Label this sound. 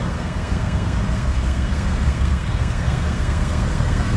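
van engine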